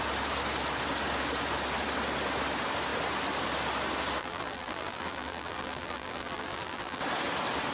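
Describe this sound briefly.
Water of a rocky stream rushing and cascading over stones, a steady rushing noise.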